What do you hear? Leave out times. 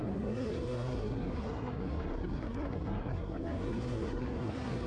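Off-road dirt bike engine running hard along a forest trail. Its pitch rises and falls as the throttle is worked.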